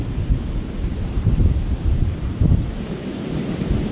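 Wind buffeting the action camera's microphone: an uneven, gusting low rumble with a few brief thumps.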